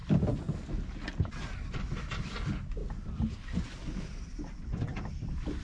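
Wind buffeting the microphone as a steady low rumble, with scattered knocks and handling bumps on a small aluminium fishing boat.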